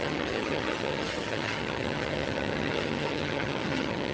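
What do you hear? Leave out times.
Freight train cars rolling past at speed: a loud, steady rumble of steel wheels on rail with clattering over the track.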